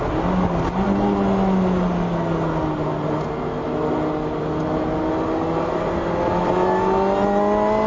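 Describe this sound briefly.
Lotus Exige S's supercharged engine at track pace, heard from inside the cabin.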